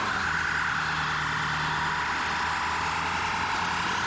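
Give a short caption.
Car doing a burnout.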